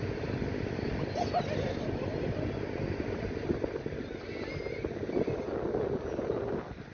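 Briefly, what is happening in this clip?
Ferry's engine running with a steady drone under wind and water noise on the open deck.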